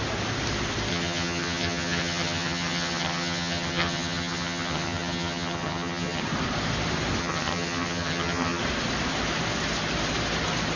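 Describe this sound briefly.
Automatic car wash tunnel running: a steady rush of water spray over a constant low machinery hum.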